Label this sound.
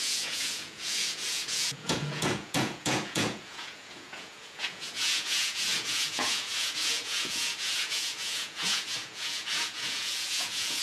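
power sander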